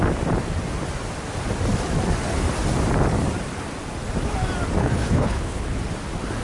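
Sea waves breaking on a beach, with strong wind buffeting the microphone in gusts.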